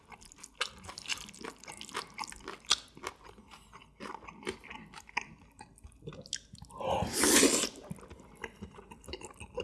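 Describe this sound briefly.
Close-miked person eating jjajangmyeon, black-bean-sauce noodles.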